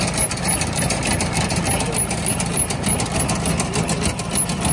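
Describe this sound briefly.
Tractor engine running steadily while a Fahr self-loading hay wagon's pickup and feed mechanism clatter rapidly, taking in hay from the windrow.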